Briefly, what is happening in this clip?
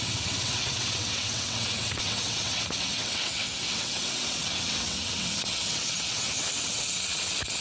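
Gas welding torch flame hissing steadily as brass filler rod is melted onto a steel pipe, with a few sharp pops scattered through it.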